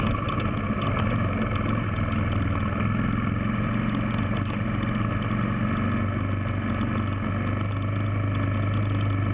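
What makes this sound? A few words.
motorcycle engine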